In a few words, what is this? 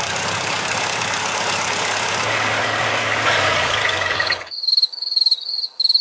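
cricket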